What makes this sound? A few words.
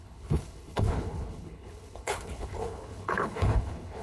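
impact driver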